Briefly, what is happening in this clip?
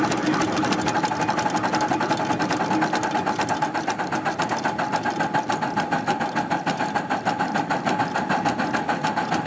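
Coal-fired miniature live-steam Mogul (2-6-0) locomotive running along the track, its running gear and exhaust making a fast, even clatter heard up close on the locomotive.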